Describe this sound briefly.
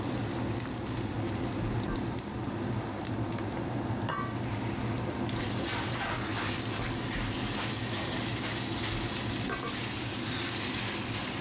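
Onions and minced meat sizzling as they fry in a stainless steel pot, stirred with a wooden spatula that knocks against the pot now and then.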